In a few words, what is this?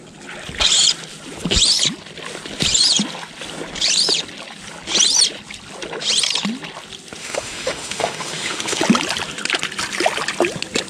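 fish splash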